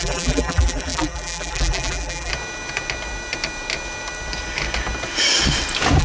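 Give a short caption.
Knocks and thunks of someone climbing into a Jeep's driver's seat and handling a RAM mount on the dash.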